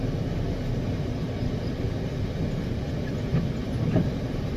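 Steady low rumble of a semi-truck's engine and tyres, heard inside the cab while driving on a wet highway. Two faint knocks come a little over half a second apart near the end.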